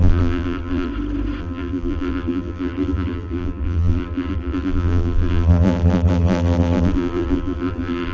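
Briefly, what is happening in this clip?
ATV engine running close up under a front-rack camera mount.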